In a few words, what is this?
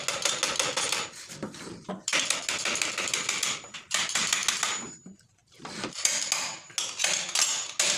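tool tapping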